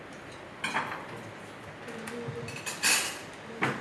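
Plates, bowls and serving spoons clinking on a table of food: a handful of separate sharp clinks, the loudest about three seconds in with a short ringing tail.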